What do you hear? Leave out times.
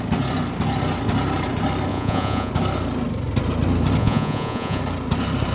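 Vintage Vespa scooter's two-stroke single-cylinder engine running at a steady idle.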